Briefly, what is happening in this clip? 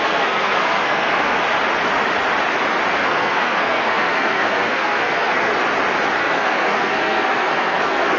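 A large stadium crowd giving a standing ovation: dense, steady applause that does not let up.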